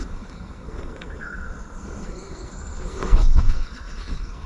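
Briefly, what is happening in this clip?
Handling noise from a baitcasting rod and reel held with the line snagged.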